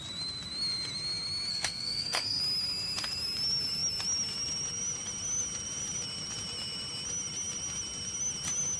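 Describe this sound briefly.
Stovetop tea kettle whistling at the boil.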